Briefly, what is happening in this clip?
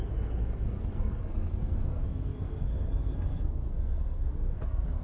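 Dense road traffic heard from a bicycle riding between cars and a bus: a steady, heavy low rumble of engines and road noise.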